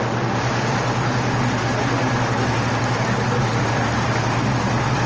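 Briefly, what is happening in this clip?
Boat engine running at a steady drone under way, with a loud even rush of wind and water over it.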